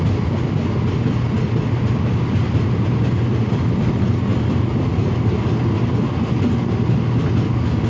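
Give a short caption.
Passenger train running along the track, heard from a carriage window: steady rumble and rail noise.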